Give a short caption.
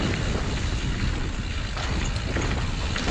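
Wind buffeting the helmet camera's microphone as a mountain bike rolls fast down a dirt and gravel trail, with the tyres running over the ground and the bike rattling and knocking over bumps.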